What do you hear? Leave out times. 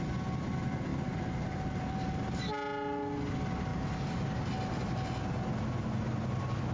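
KAI CC206 diesel-electric locomotives running past with their passenger trains.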